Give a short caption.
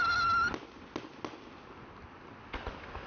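Fireworks display: aerial shells launching and bursting.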